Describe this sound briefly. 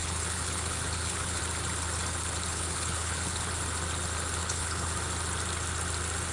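Flowing water: a steady rushing with a low rumble underneath, unchanging throughout, with a few faint clicks.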